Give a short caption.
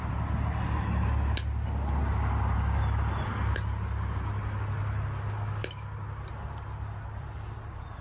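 Hand snips cutting through the wires of green-coated steel garden fence.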